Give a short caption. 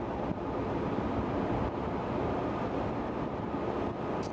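Steady wind buffeting the microphone on a ferry's open deck, mixed with the rush of the sea.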